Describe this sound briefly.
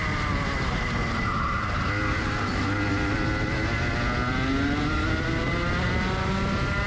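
Rotax Max Junior 125cc two-stroke kart engine, heard onboard at racing speed.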